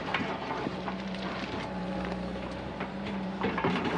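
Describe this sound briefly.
Excavator's diesel engine running steadily while its bucket drags and pushes crushed stone and rock, the stones clattering, grinding and sliding in several bouts of rattle.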